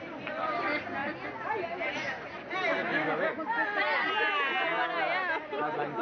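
Several people talking over one another in indistinct chatter, with higher-pitched voices in the second half.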